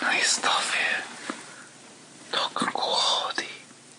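A person whispering in two short bursts, with a pause between them.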